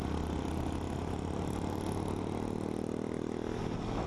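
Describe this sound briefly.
Honda motorcycle engine running while riding through town streets, its pitch rising and falling as it accelerates and shifts gears. The engine has just been overhauled and the owner calls it as good as new.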